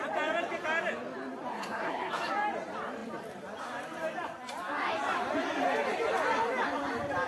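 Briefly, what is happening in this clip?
A crowd of onlookers talking and calling out over one another in a continuous hubbub of voices.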